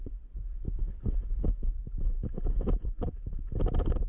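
Ride noise from an e-bike on a rough dirt and rock track: a steady low rumble on the camera microphone, broken by frequent irregular knocks and rattles as the bike jolts over stones, with a burst of them near the end.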